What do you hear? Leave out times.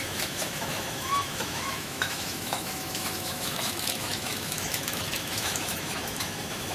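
Steady barn background noise with scattered sharp clicks and knocks from Holstein cows' hooves on the concrete alley of a freestall barn.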